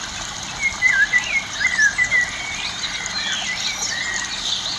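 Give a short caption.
Birds chirping and calling in many short, overlapping notes over a steady background hiss.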